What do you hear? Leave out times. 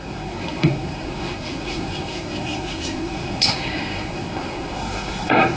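A deck of tarot cards being shuffled by hand: scattered sharp snaps and taps of cards.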